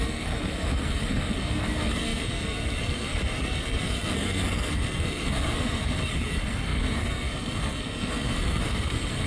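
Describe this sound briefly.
Dirt bike engine running at a steady riding speed, with heavy wind buffeting on the microphone.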